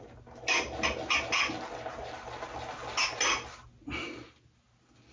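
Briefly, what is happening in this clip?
Boar-hair shaving brush working soap into lather in a hard container: irregular clacks of the brush against the sides over a wet, frothy swishing.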